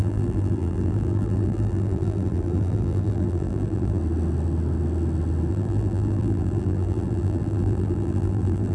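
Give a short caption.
Steady cabin noise of a Boeing 737 jetliner in flight, heard from a window seat over the wing: a deep, constant engine drone under an even rush of airflow, unchanging throughout.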